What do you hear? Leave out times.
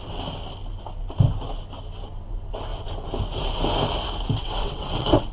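Plastic packing film crinkling and rustling as it is pulled off and handled.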